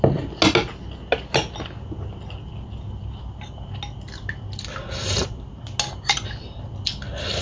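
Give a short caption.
Eating sounds: chewing, with a few sharp clinks of a spoon and ceramic dishes.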